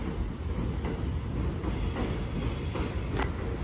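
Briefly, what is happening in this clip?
New York City Subway 1 train of R62A cars pulling into an elevated station.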